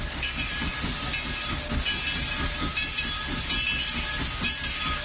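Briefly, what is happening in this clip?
Steam locomotive working under way, with exhaust chuffs and hissing steam, heard through an old Super 8 magnetic-stripe film soundtrack.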